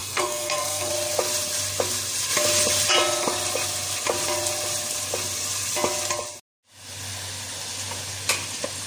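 Wooden spoon stirring chicken and cracked wheat in simmering stock in a stainless steel pot: the contents hiss and bubble steadily, and the spoon repeatedly knocks and scrapes against the pot, which rings briefly after each knock. The sound cuts out for a moment about six and a half seconds in.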